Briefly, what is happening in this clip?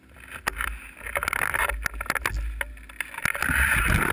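A ski sliding and scraping over packed snow, heard through a camera mounted on the ski itself.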